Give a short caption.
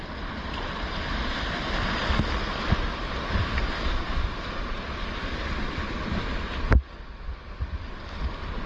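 Rushing whitewater of a rocky creek heard from a kayaker's action camera, with wind rumble on the microphone.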